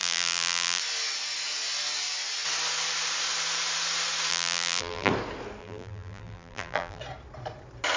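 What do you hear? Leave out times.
Power grinding tools running steadily against metal.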